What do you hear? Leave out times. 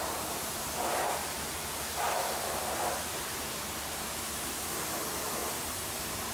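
Self-service car wash pressure-washer wand spraying a steady jet of rinse water, a continuous hiss.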